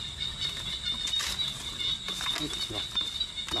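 Snakehead fish flapping and knocking about as they are shaken from a wire-mesh fish trap into a woven plastic basket, in a few short bursts. Under it runs a steady, high insect whine.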